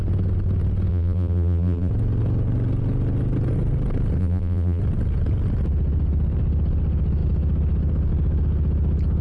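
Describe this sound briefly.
Harley-Davidson Low Rider S's V-twin running through Cobra RPT slip-on mufflers on the move.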